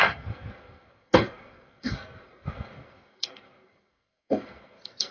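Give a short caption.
Knocks and clatter of a DeWalt DW801 angle grinder's gear housing and a screwdriver being handled on a workbench during reassembly: about ten sharp knocks in irregular clusters, some with a short ring.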